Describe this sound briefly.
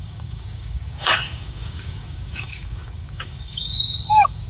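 Insects droning steadily at a high pitch.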